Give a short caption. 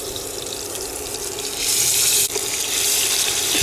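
Red snapper frying in shallow oil in a nonstick pan.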